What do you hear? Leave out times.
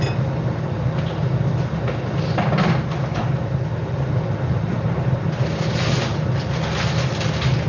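Metal fork clinking and scraping against a ceramic bowl while mashing butter into potatoes.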